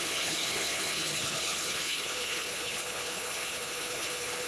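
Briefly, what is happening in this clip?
A 2 hp three-phase motor, fed by a variable frequency drive, runs a 2x48 belt grinder at speed with a steady whir and hum.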